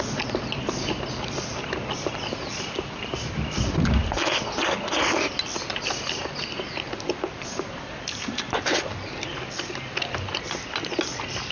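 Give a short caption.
A person eating rice soaked in spicy hot-pot broth with chopsticks: soft clicks of chopsticks against the bowl and slurping.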